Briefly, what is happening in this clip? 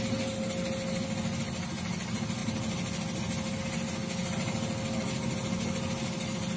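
Richpeace two-head perforation sewing machine running.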